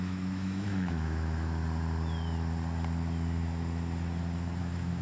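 An engine running steadily, its pitch dropping a step about a second in and then holding even.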